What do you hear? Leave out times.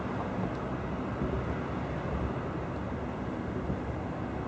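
Distant fireworks display: a steady rolling rumble of bursts blending into one another, with no single sharp bang standing out.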